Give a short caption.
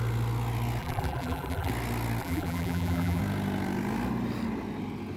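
Mahindra 575 tractor's diesel engine running steadily under load as its rear rotavator churns dry soil.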